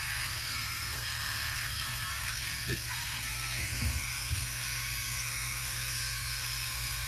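Electric beard clippers running with a steady buzz while trimming a beard, with two or three faint knocks partway through.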